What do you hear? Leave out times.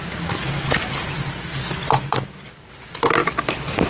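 Scattered sharp clicks and light knocks from handling chopped seasonings and a foam bowl tipped over a pot of coconut milk.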